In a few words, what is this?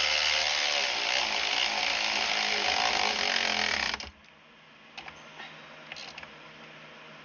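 electric ratchet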